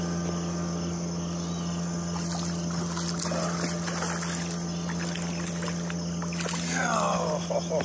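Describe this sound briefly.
A motorboat engine drones steadily at a low pitch throughout, with faint ticking as a fish is reeled in to the bank.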